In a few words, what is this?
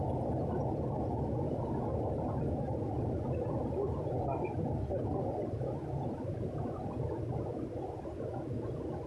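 river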